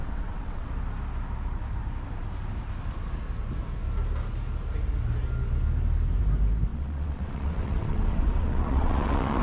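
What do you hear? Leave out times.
Street traffic: a motor vehicle's engine rumbling close by and a car passing.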